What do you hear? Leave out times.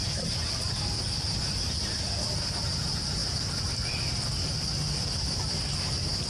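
Steady high-pitched drone of insects in the forest trees, unbroken throughout. A few faint clicks sound over it.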